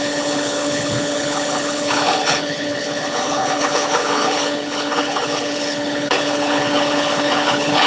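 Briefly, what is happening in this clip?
Bandsaw running with a steady motor hum while its blade cuts through a block of wood, the cutting noise rising and falling as the wood is fed and turned.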